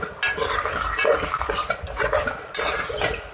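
A cooking utensil scraping and clicking against a rice cooker's non-stick inner pot as rice vermicelli is stirred through with chilli paste, in irregular strokes, over a light sizzle from the hot pot.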